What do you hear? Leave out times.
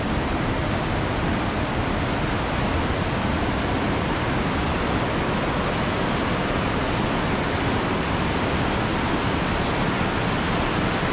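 Fast river water pouring over low concrete weirs in a concrete channel: a steady, loud rush of white water.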